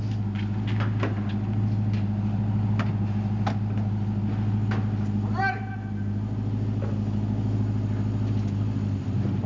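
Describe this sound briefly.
Jeep Gladiator pickup's engine idling steadily.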